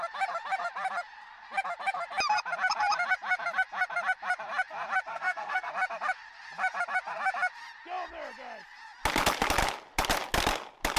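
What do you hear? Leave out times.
A large flock of snow geese calling overhead, a dense clamour of short, high yelping calls.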